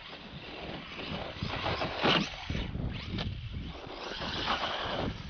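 A 1/10 off-road RC truck with a brushless motor driving over rough ground, its motor and tyres heard through wind buffeting the microphone, with a louder burst about two seconds in.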